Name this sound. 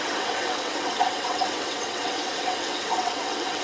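washing machine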